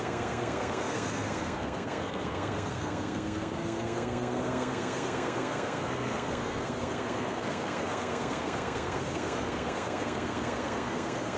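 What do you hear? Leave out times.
Motorcycle engine accelerating.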